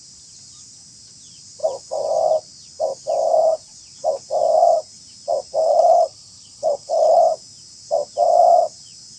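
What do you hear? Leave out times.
Spotted doves cooing.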